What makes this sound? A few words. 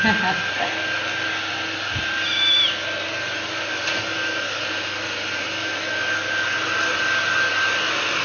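kitten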